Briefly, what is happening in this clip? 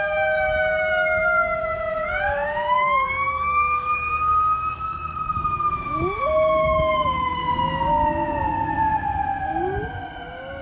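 Fire truck siren wailing, its pitch rising briskly and falling slowly in long sweeps.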